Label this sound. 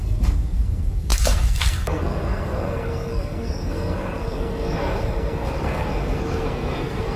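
fish splash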